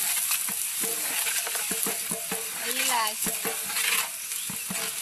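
A long-handled metal ladle stirring and scraping in a large metal cooking pot, with many short knocks against the pot over a steady sizzle of frying.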